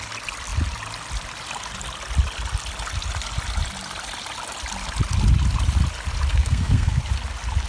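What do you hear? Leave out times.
Water trickling and splashing over the ragstone falls of a newly built, pump-fed pondless garden stream, a steady wash of sound.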